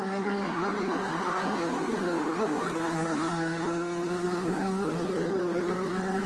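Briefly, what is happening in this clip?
A pack of BriSCA F2 stock cars racing, many engines running at once, their pitch rising over and over as cars accelerate out of the bends.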